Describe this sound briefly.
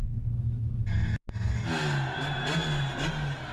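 Subaru WRX engine heard from inside the cabin.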